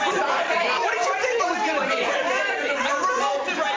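Several people talking loudly over one another at once, an uproar of overlapping voices.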